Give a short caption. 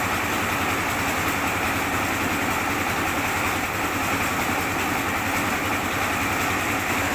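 Vehicle-mounted rice mill running steadily, its engine and milling machinery making a continuous, even whirring drone as paddy is fed in and milled.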